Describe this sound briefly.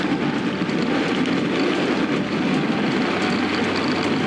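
Steady rumble of bicycle tyres rolling fast down a dirt road as the rider coasts downhill.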